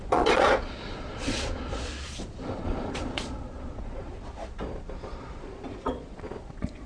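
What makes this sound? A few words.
kitchen utensils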